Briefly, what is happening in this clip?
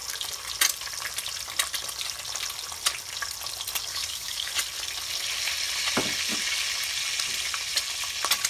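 An egg frying in hot oil in an aluminium pot, sizzling and crackling with many small pops, the sizzle growing steadily louder.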